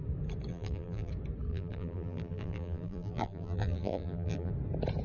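Light clicks and handling noise from a car key fob's plastic casing and metal key blade being worked in the hands, over a steady low rumble. The sharpest click comes about three and a half seconds in, with a few more near the end.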